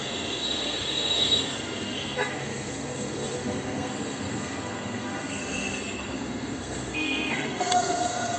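Steady background din with several held, horn-like high tones coming and going, the most layered of them near the end.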